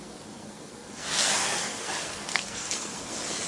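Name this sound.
camera handling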